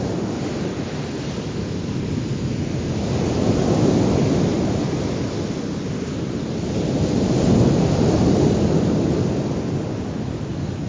Paraporti beach on a very windy July day, creating a high surf crashing onto the beach. Recording made using a DPA4060 pair to a Tascam HDP1.
1 July 2019, 18:00